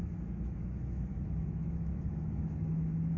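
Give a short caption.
Bus engine running at a steady, even pace, heard from inside the bus as a low drone with a steady hum.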